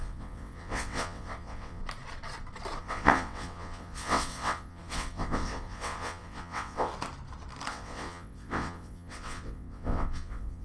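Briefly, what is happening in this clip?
Upper Deck SPx hockey card boxes being torn open by hand: plastic shrink wrap and cardboard tearing and crinkling, with irregular clicks and knocks as the boxes are handled and set down.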